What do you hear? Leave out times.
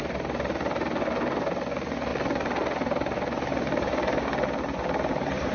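Helicopter flying overhead with a slung load hanging from a long line, its rotor and engine running steadily.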